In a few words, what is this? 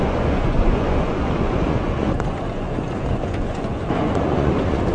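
wind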